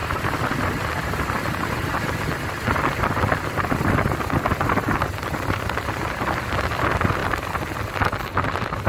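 Steady noise of a vehicle driving at speed: engine, tyres and rushing air, with a constant crackle of wind buffeting the phone's microphone.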